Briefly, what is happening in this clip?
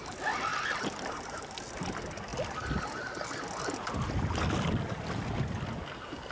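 Wind buffeting the microphone in uneven gusts, over choppy sea water washing against a small boat's hull.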